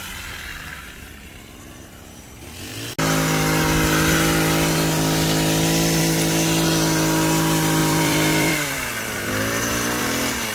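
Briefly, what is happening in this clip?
Engine-powered hedge trimmer running at full throttle, trimming shrubs.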